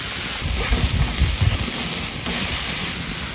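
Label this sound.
sizzling meat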